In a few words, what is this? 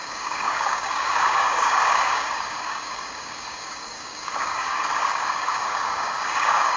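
sea waves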